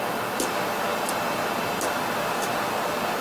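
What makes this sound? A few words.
room tone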